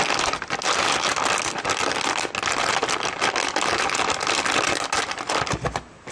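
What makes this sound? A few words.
plastic bag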